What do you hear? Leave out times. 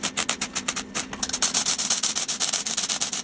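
Gas-shielded arc welding on a truck cab's sheet metal.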